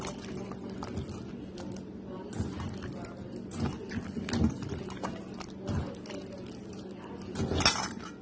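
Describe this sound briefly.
A hand squishing and turning butter-coated biscuit dough pieces in a metal mixing bowl: irregular soft squelches and small clicks as fingers knock the bowl.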